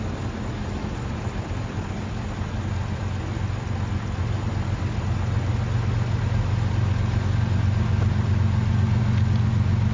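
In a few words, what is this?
freight train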